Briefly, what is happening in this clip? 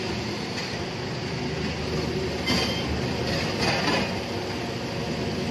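Cement interlocking brick-making machine running steadily.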